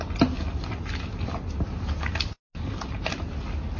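Irregular soft knocks and clicks of a utensil working the madhrooba, a thick chicken-and-grain porridge, in a metal cooking pot as it is beaten and stirred, with a couple of sharper knocks against the pot.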